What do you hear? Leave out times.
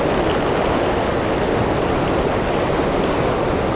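A river rushing steadily between volcanic rocks: the Rio Grande's continuous flowing-water noise.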